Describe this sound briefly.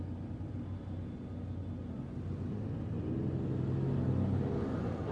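Off-road 4x4 SUV engine running under load while climbing sand dunes.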